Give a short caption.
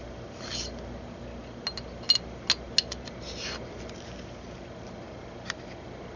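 Steel bolt and receiver of a .22 LR bolt-action rifle being handled: metal sliding with a scrape.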